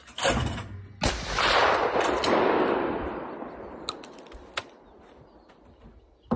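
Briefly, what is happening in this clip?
A shotgun fires a standard 32-gram US5 shot load without a suppressor: a heavy thump.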